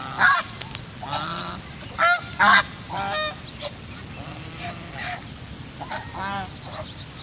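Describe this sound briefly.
A flock of domestic geese honking, many short calls overlapping.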